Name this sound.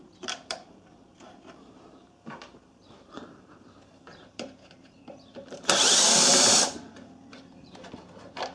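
cordless drill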